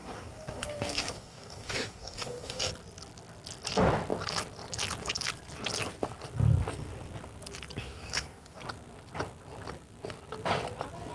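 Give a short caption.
Metal spoon and fork clinking and scraping on a plastic plate while food is scooped up, with chewing in between: scattered short clicks and taps throughout.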